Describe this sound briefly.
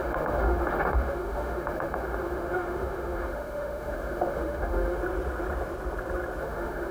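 Water rushing past the hulls of an A-Class catamaran under sail, with a low rumble of wind on the microphone.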